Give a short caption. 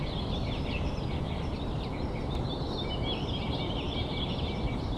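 Outdoor birdsong: several small birds chirping and trilling.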